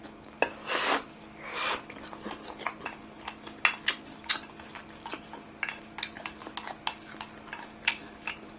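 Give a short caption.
Close-miked eating: chewing and biting mixed with many sharp clicks and clinks of chopsticks and a bamboo skewer against glass and ceramic dishes, over a faint steady hum.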